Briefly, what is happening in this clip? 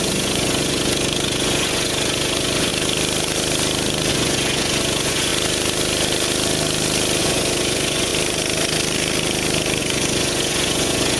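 Pressure washer engine running steadily under the hiss of a Mi-T-M 20-inch surface cleaner spraying concrete.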